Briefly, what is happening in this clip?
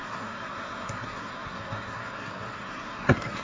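Computer keyboard keystrokes.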